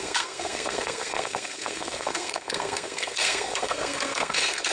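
Short metallic clicks and knocks as a steel bar is fitted into a lathe chuck and the jaws are tightened with a chuck key, with a sharp click about half a second in and a busier run of clicks near the end.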